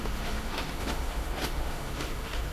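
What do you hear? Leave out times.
Close-miked chewing and biting of grilled barbecue meat.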